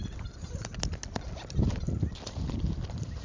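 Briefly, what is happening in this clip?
Irregular knocks, bumps and rustles of hands and gear handling close to a body-worn camera's microphone, with a few brief vocal sounds.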